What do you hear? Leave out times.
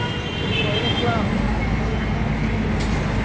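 Busy street traffic with vehicle horns honking.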